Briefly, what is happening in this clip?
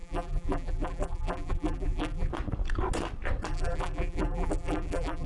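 Close-miked biting and chewing of frozen ice cream bars, the crisp chocolate coating cracking and crunching in a dense run of small sharp clicks.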